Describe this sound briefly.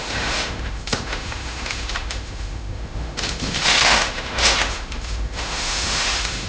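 Etching blankets and paper being folded down and smoothed by hand over the bed of a slab roller: rustling and sliding of felt and paper.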